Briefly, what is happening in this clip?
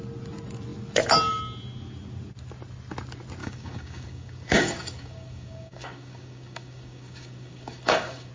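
Ingredient-filled balloons popping one after another as they are cut open over a metal mixing bowl.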